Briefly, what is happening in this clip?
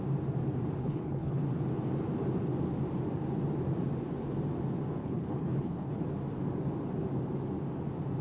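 Inside the cabin of a Polestar 2 Long Range Dual Motor electric car gathering speed.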